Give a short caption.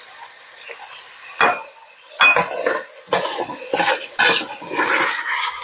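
A slotted spoon knocking and scraping against a pot as browned ground beef is scooped out of its grease and dropped into a bowl, with the meat sizzling.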